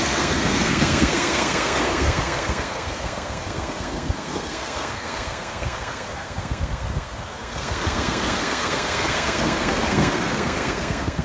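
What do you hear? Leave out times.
Ocean surf breaking and washing through the shallows, with wind rumbling on the microphone.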